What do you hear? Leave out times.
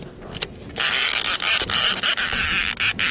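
Spinning reel's drag clicking and buzzing as a hooked carp pulls line off.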